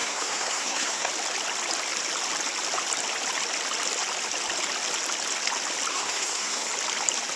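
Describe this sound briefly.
Mountain creek running down a rocky slope: a steady, even rush and splash of water over stones.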